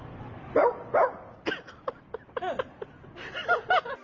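Small dog yapping: a string of short, high barks, two about a second in, more through the middle, and a quick run of three near the end.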